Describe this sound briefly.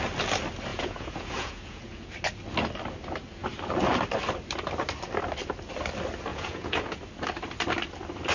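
Irregular rustling and light knocks of hydrangea cuttings and their bag being handled and laid on a patio table.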